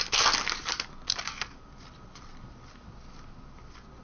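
Foil wrapper of a basketball trading-card pack being torn open and crinkled by hand: a dense crackling over the first second and a half, then only faint handling sounds.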